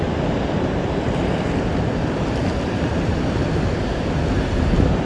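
Water rushing and churning below a spillway: a steady, even rush, with wind buffeting the microphone.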